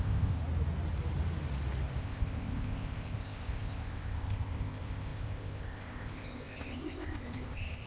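Outdoor ambience: a steady low rumble, with small birds chirping a few times in the second half.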